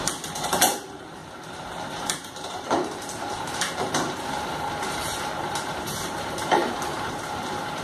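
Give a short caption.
SRAM Eagle 1x12 mountain-bike drivetrain turned by hand: the chain runs over the 12-speed cassette, with repeated sharp clicks as the shifter and rear derailleur step it across the cogs. This is a gear test after assembly, and the shifts are going through cleanly.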